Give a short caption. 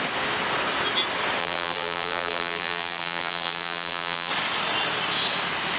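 Steady roar of road traffic mixed with jet airliner engines, with short high tones now and then.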